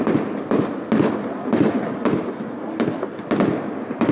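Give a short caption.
Fireworks display.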